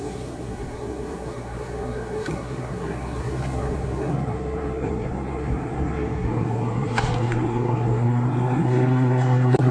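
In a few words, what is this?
boat motor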